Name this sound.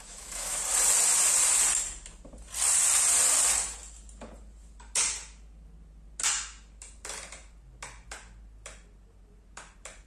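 knitting machine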